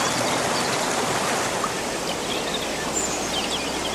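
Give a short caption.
Mountain stream rushing steadily over rocks.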